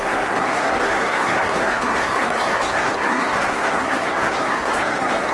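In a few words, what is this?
audience applause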